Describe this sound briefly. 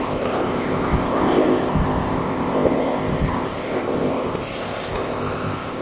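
Wind buffeting the microphone over the wash of small surf, with a couple of brief high-pitched whirs from a spinning reel as the line is cranked in against a hooked fish.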